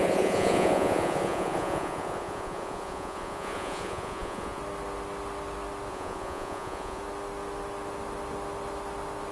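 A steady hum with one held tone and fainter overtones, after a louder sound fades away over the first two seconds; a faint click about four seconds in.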